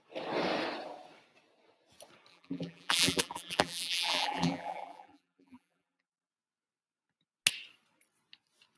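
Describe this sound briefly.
Two stretches of rustling and handling noise with a few sharp clicks, separated by quiet gaps.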